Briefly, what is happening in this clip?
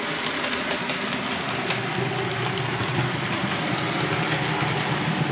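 Model G5 0-4-4 tank locomotive running along the layout track hauling coaches.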